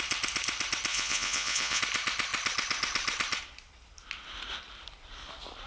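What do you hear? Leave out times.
Airsoft electric guns (AEGs) firing automatic bursts.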